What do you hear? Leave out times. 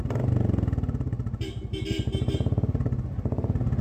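Royal Enfield Classic 350 single-cylinder engine idling with a steady low pulse.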